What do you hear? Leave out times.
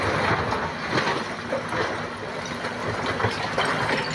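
SANY SY225 crawler excavator's diesel engine running steadily under load while its bucket scrapes and scoops broken rock.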